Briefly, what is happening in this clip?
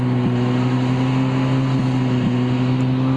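Snowmobile engine running steadily at one even pitch, heard close behind it from a towed sled, with a constant rush of snow and wind.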